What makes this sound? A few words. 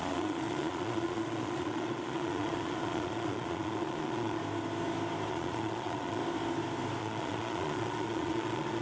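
waterfall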